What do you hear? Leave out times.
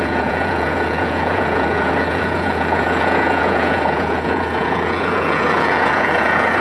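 Borewell drilling rig running, its engine a steady low drone under a loud rush of compressed air and water blowing out of the borehole, the sign that the bore has struck water.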